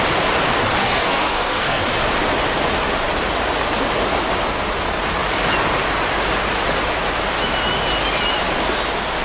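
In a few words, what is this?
surf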